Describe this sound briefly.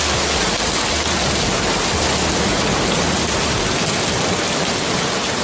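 Steady, even hiss of heavy rain.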